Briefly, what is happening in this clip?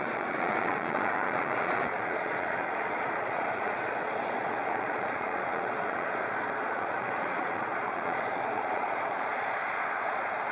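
Boeing 747-400's four Rolls-Royce RB211 turbofans running as the jet taxis close by.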